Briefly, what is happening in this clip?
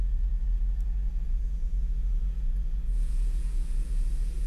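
2007 GMC Acadia's 3.6-litre V6 idling steadily at about 1,000 rpm in Park, a low even hum.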